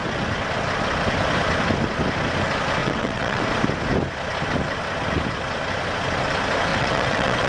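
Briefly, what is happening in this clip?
Caterpillar C15 inline-six diesel engine of a Kenworth T800 dump truck idling steadily.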